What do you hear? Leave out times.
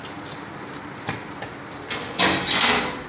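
Metal gate being handled and pulled open.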